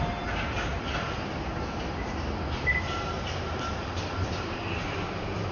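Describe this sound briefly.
Toshiba passenger lift's arrival chime.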